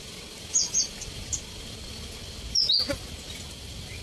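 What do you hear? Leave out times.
Wild birds calling.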